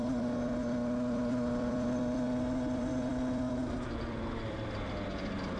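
Beta RR 50cc two-stroke enduro motorcycle engine running at steady revs while riding on a dirt track. About three and a half seconds in, the revs drop and the pitch wavers.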